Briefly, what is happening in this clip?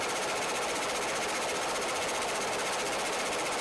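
Caterpillar D7 bulldozer's turbocharged diesel engine running loud and steady, with a thin, high turbo whistle over the engine noise.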